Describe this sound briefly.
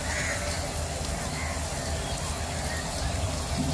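Crows cawing now and then over faint distant voices and a steady low hum.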